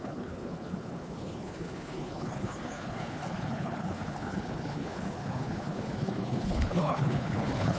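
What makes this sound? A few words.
waterfall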